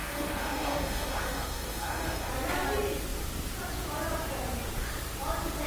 Pantokratora, Corfu, Greece - Pantokratora Square - Πλατεία Παντοκράτωρα
Birds tweeting. A dog is barking. People chatting in the background.